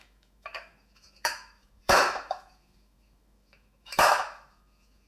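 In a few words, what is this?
muffin tin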